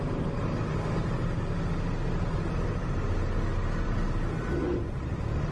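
Delivery truck's engine and road noise heard from inside the cab while driving: a steady low engine hum under the rush of tyres and wind.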